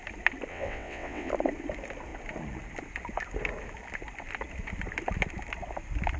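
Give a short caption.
Underwater ambience: a steady muffled wash of moving water, peppered with many small clicks and crackles.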